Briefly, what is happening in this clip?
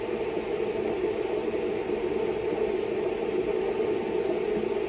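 A steady mechanical whir that holds even, with no knocks or breaks.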